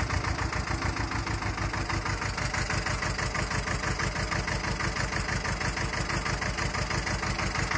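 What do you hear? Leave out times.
Ursus C-330's two-cylinder diesel engine running steadily while the hydraulic lift is worked through its newly fitted distributor.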